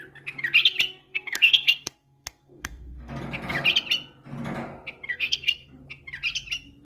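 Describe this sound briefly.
Caged male white-eared bulbul singing short bursts of bright, chirpy phrases, several in a row, with a few sharp clicks and rustling noises between them.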